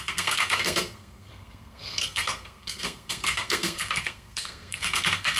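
Typing on a computer keyboard: a quick run of keystrokes for about a second, a pause of about a second, then steady keystrokes again to the end.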